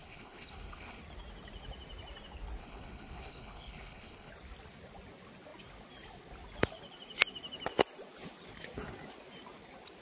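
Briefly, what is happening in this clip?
Insects chirring: a steady, high-pitched drone.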